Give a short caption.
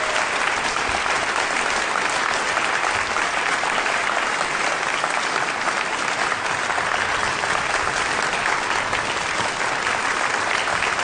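A moment of near silence.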